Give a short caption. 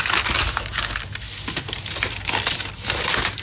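Large paper envelope rustling and crinkling as it is folded over the edge of a steel ruler, with irregular short crackles of the paper.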